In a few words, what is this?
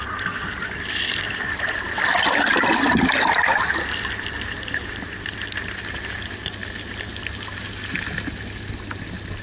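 aquarium water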